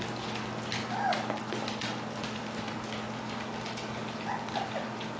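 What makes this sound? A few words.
puppy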